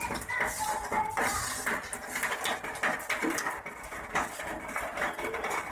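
Irregular light clicks and taps, many scattered sharp ticks on hard surfaces over a faint hiss.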